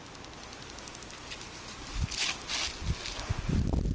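Outdoor wind noise, then a couple of brief rustling hisses about halfway through and a run of low thumps from wind buffeting and handling of the camera as it swings, loudest near the end.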